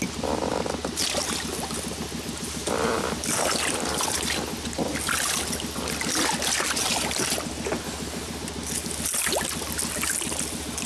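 Water splashing and sloshing at the side of an inflatable PVC boat as a small, lively lenok is played on the line and reached for by hand, in scattered short splashes over a steady low hum.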